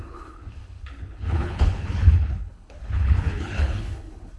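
Drawer of a melamine laundry pedestal rolling on its wheeled guide rails, two soft rolling rumbles as it is moved in and out, with no bang: the rail screws that used to knock against the wheels have been removed and the rail shimmed with a washer.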